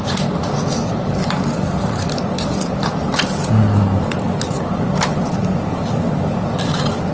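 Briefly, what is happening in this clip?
Scissors snipping through bond paper in many short, irregularly spaced cuts.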